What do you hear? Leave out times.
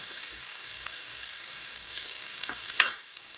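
Sizzling in a miniature aluminium wok over a tiny gas flame, stirred with a small wooden spatula that taps and scrapes against the pan.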